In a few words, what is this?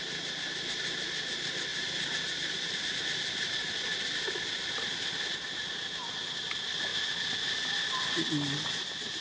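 insects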